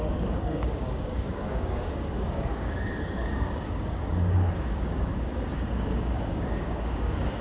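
Outdoor street background: a steady low rumble with a slightly louder swell about four and a half seconds in, and faint distant voices.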